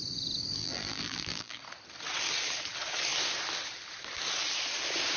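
Footsteps and rustling through dry leaves and grass, an uneven crackle starting about one and a half seconds in. Before that, a steady high insect drone.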